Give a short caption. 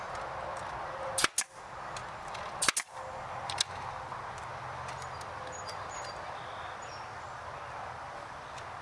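Pneumatic stapler firing staples through wire mesh into a wooden frame, about eight sharp shots.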